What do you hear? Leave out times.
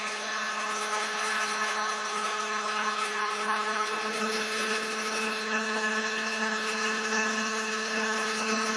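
Small single-cylinder RC nitro glow engine running on a run-in bench during break-in. It runs steadily at a lower speed.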